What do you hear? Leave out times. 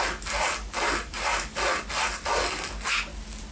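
Sandpaper rubbed back and forth by hand against the finish inside a guitar body's jack routing, clearing finish so the output jack will fit.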